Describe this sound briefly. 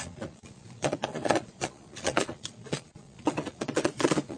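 Hands handling and setting down small plastic items: a game controller placed on a shelf, a white organizer box fitted together, and paper tea sachets packed into clear plastic drawers. It is a steady string of light taps, clicks and rustles.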